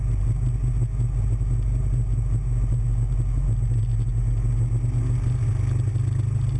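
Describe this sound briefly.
Custom chopper motorcycle's V-twin engine running at a steady cruise, a loud low rumble that holds nearly the same pitch throughout.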